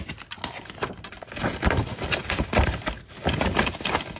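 Plastic Blu-ray keep case being handled and opened: an irregular run of small clicks and rustles, with the sharpest click about halfway through.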